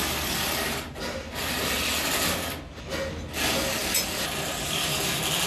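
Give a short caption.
Rasping scrapes on masonry in three long strokes.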